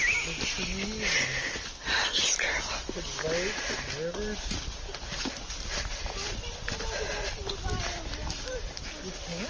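Footsteps on a dry dirt trail strewn with fallen leaves, with faint voices of children talking ahead now and then.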